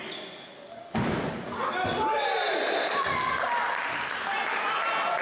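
A single loud thump from the giant kin-ball about a second in, followed by players shouting over one another in a reverberant sports hall.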